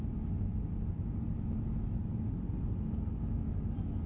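Steady cabin roar of an Airbus A319 in descent, heard from a window seat beside the wing: engine and airflow noise with a low steady hum and no change in pitch.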